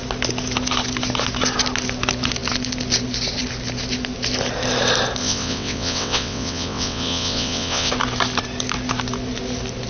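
Crinkling, crackling and tapping from small objects handled by hand close to the microphone: many short sharp crackles and ticks, scattered without a steady rhythm, over a faint steady electrical hum.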